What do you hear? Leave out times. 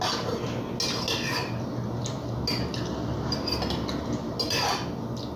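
Metal cutlery clinking and scraping against a ceramic bowl while eating noodles: irregular sharp clinks, busiest in the first two-thirds, over a steady low background hum.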